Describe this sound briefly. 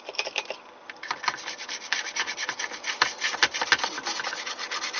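Toothbrush bristles scrubbing the solder side of a monitor's power-supply circuit board, a rapid scratchy brushing with a couple of short pauses.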